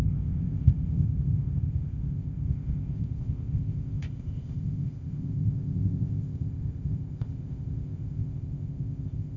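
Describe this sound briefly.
Steady low rumble of a car's engine and tyres heard from inside the cabin while driving on an unpaved road.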